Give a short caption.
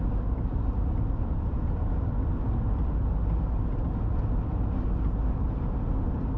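A car cruising at highway speed, with a steady low rumble of tyre, road and engine noise and a low hum that grows stronger in the later part.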